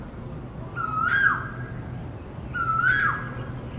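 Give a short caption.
Male Asian koel giving its mating call.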